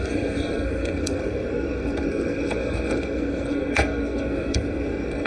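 A few short, sharp clicks and light taps over a steady low hum, the loudest click about three and a half seconds in.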